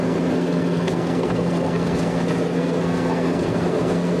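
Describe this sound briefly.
Railroad speeder's engine running steadily as it rolls along the track, with occasional sharp clicks.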